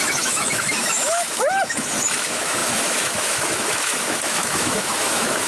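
African wild dogs and spotted hyenas fighting in shallow water: many short, high-pitched squeals and chirps over continuous splashing, with two louder rising-and-falling yelps about one and a half seconds in.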